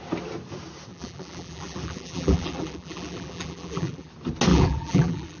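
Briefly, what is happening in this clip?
Irregular knocks, bumps and scraping as a small fridge is manoeuvred and pushed into its slot against wooden cabinetry.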